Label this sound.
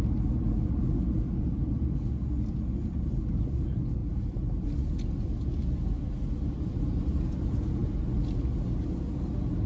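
car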